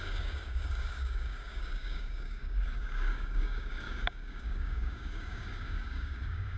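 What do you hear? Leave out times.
Wind buffeting a pole-mounted action camera's microphone as a snowboard slides and scrapes over the snow in a steady descent. The rumble and hiss let up briefly with a click late on.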